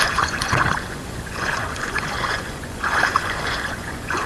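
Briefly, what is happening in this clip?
Small lake waves sloshing and lapping against a waterproof action camera held at the water's surface.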